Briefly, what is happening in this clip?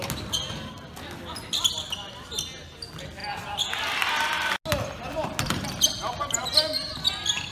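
A basketball dribbled and bouncing on a hardwood gym floor during a game, with players and spectators calling out in the echoing gym.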